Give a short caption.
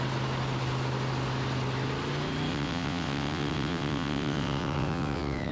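Top Fuel dragster's supercharged nitromethane V8 running in the pits.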